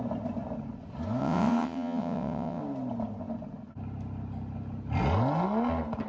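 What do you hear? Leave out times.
Aston Martin DBS Superleggera's twin-turbo V12 revved at standstill, heard at the exhaust tips: four quick blips that rise and fall, the first two in GT mode and the last two in Sport Plus mode, with crackles as the revs drop after the later blips.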